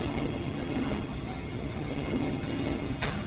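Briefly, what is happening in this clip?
Container freight train running past at speed close by.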